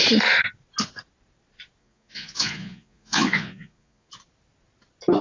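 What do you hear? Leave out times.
Scattered short bursts of noise and clicks coming through video-call microphones.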